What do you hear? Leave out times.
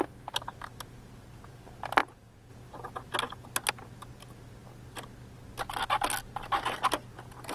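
Hard plastic trim studs and a plastic trim panel being prised with a plastic trim tool: irregular small clicks, taps and scrapes in clusters.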